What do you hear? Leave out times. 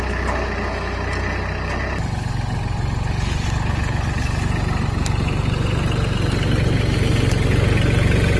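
Solis 26 compact tractor's diesel engine running steadily while the tractor pushes snow with its front blade.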